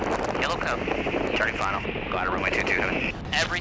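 Piper J-3 Cub's engine running steadily in the cockpit, with a voice talking over it.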